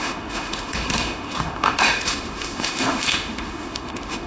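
Thin white cardboard box being opened and its contents handled: a run of light clicks, taps and paper rustles, the sharpest about one, two and three seconds in.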